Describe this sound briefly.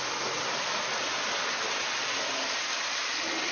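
Marx toy trains running on tinplate track at half throttle: a steady, even rumbling noise of the locomotives' motors and wheels.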